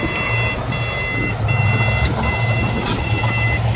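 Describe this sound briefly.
Heavy diesel earthmoving machinery running with a low, steady engine drone.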